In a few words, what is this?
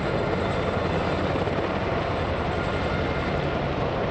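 helicopter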